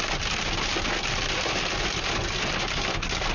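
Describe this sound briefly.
Heavy rain and hail hitting a car's roof and windscreen, heard from inside the cabin: a loud, unbroken clatter of many small hard hits over a rain hiss.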